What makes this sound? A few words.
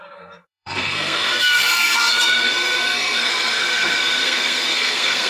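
router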